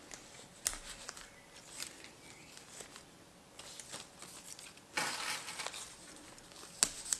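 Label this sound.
leaves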